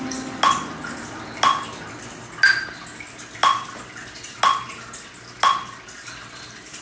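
Metronome ticking at one click a second, six clicks in all, the third one higher-pitched as the accented downbeat of a four-count; the clicks stop about six seconds in.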